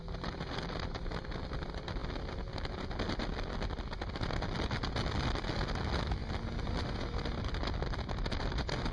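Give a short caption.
Motorcycle riding at road speed heard from an onboard microphone: steady wind rush over the engine.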